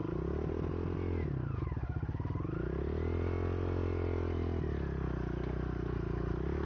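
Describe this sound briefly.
Dirt bike engine running hard, its revs rising and falling again and again as the throttle is opened and eased off, with a few stretches held at steady revs.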